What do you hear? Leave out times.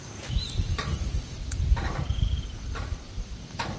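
Crickets or other insects trilling steadily in a high, pulsing tone.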